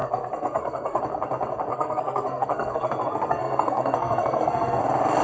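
A small motor running with a rapid, even pulsing, then cutting off abruptly near the end.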